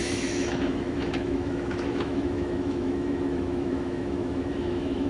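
JR West 115 series electric train standing at the platform, its on-board auxiliary machinery giving a steady hum. A hiss fades out about half a second in, and a few faint clicks follow.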